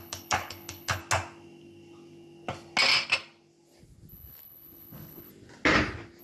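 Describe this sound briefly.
Kitchen handling sounds: a wooden spoon stirring and scraping minced meat in a metal saucepan with a light sizzle, among separate knocks and clatter of pots, containers and cutlery. A steady low hum runs underneath.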